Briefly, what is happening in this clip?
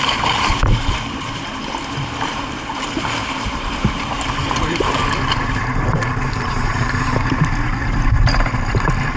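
A motorboat's engine runs steadily under way, with water rushing and slapping against the hull.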